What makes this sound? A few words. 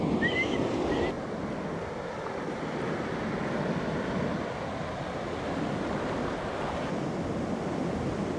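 surf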